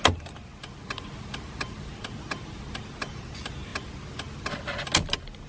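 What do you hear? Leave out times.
Heavy-duty electromechanical EP37 turn-signal flasher clicking in a steady rhythm as the turn signals flash. A few much louder sharp clicks stand out among the ticks, from the flasher being plugged into its socket and the turn-signal lever being switched.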